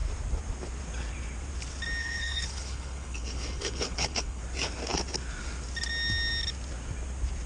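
Metal detector sounding short steady target beeps, one tone with its overtones, repeating about every three to four seconds, four in all. A cluster of sharp clicks or scrapes falls in the middle.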